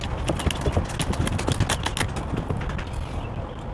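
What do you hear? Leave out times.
Irregular clicking and knocking of hand tools and plastic parts as the small bolts holding a jet ski's gauge cluster are undone.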